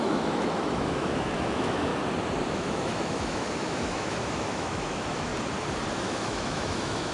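Ocean surf breaking and washing up a sandy beach: a steady, even rush of waves, with wind buffeting the microphone.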